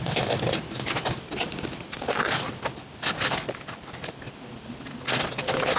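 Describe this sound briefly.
Paper handling: a printed card insert slid out and the pages of a glossy album photobook turned, heard as irregular soft rustles and brushing page flips.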